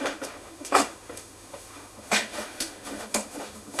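A hand screwdriver drives star screws into a Karcher pressure washer's plastic housing, giving about five sharp clicks and knocks, roughly one a second.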